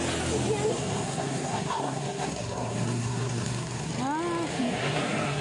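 A motor vehicle driving past close by on a highway: engine and tyre noise grows for about three seconds, then fades away.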